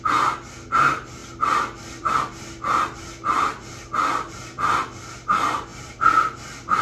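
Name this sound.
breathing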